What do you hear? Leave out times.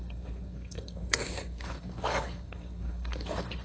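Close-up mouth sounds of a person eating soy-marinated raw fish and rice.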